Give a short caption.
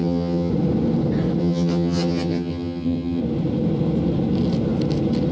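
Steady low rumble of a Ryanair Boeing 737-800's jet engines at taxi power, heard inside the cabin while the airliner rolls onto the runway.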